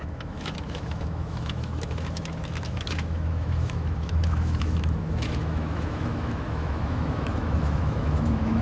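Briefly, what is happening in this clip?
Car engine idling with a steady low hum.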